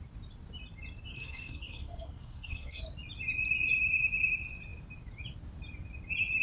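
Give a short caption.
Songbirds chirping faintly: scattered short high notes and a few longer trills, over a low background rumble.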